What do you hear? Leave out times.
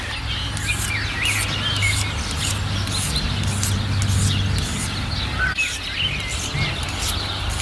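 Small birds chirping in short calls.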